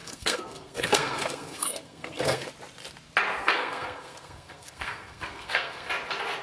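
Irregular metallic scrapes and clinks of a threaded fitting being worked by a gloved hand on the underside of a steel tank, several strokes spaced about half a second to a second apart, the loudest about halfway through.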